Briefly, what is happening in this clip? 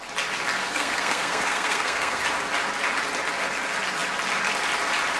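Audience applause starting with a few scattered claps.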